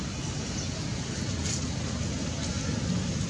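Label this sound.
background noise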